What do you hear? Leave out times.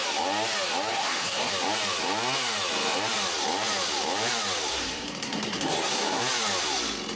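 Stihl MS170 two-stroke chainsaw running just after its first start.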